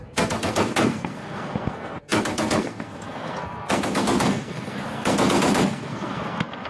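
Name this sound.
machine gun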